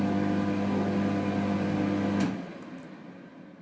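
Wall-mounted electric hand dryer running with a steady motor hum and blowing hiss, then cutting off with a click about two and a half seconds in as the fan winds down. It is running with no hands under its sensor.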